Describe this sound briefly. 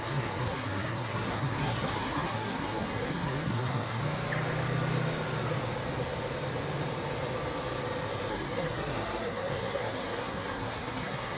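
Steady city street traffic noise, with the low hum of a vehicle engine running.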